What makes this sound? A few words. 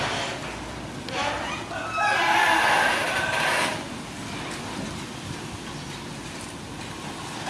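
rooster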